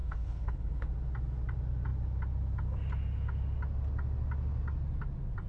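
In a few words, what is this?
turn signal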